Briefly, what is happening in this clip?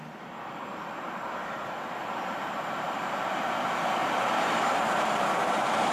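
A long intermodal container freight train rolls past close by, its wagon wheels clattering over the rail joints.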